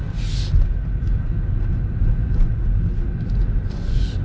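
Low road and tyre rumble inside the cabin of a Tesla Model 3 driving slowly. Two short hisses, each about half a second long, come once near the start and once near the end.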